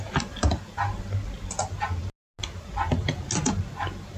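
Computer mouse clicking: a few sharp clicks, two of them close together about half a second in and another close pair a little past the middle, with fainter ticks between. The sound drops out completely for a moment just past halfway.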